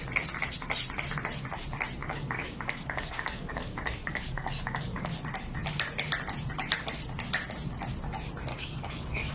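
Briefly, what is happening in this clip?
Pump spray bottle misting starch solution onto a macramé cord leaf to soak it through: a quick run of faint, short spritzes.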